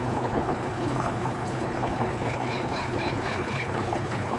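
A boat's outboard motor running steadily at a distance, a low even hum over the rush of the river. A quick row of short high chirps comes about two and a half seconds in.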